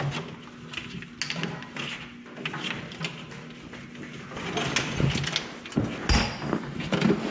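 Hands routing a wiring harness through a track loader's engine compartment: scattered small clicks, taps and rattles of wire and plastic against metal, with one sharper knock about six seconds in.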